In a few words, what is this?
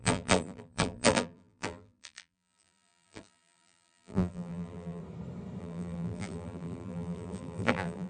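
metal cutting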